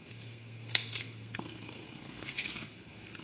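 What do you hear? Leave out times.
Scissors snipping through thin aluminium sheet cut from a pop can: a few sharp, crisp cuts in small clusters with pauses between.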